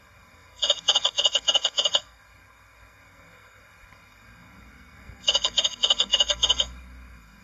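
Online slot machine game's reel-stop sounds: a quick run of about five pitched tones as the five reels land one after another, heard twice for two spins, over a low steady hum.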